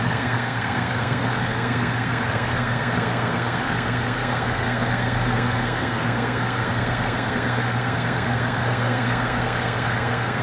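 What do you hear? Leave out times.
Steady running of a small electric air blower: a constant low hum under an even hiss of moving air.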